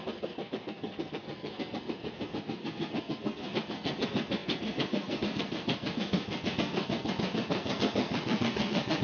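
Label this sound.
steam locomotive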